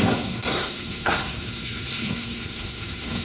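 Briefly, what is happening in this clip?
Sliced red onions and garlic sizzling in oil in a frying pan, with a steady hiss, while a wooden spatula stirs them, scraping and tapping against the pan many times.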